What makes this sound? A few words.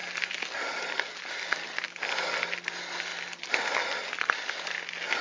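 breathing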